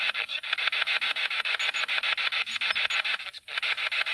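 Spirit box (ITC research device) sweeping through radio frequencies: a fast, regular chopping of static at about ten pulses a second. It briefly drops out about three and a half seconds in, then carries on.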